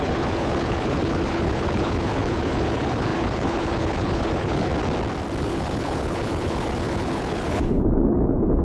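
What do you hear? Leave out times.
Large solid rocket booster firing on a horizontal test stand: a loud, steady roar.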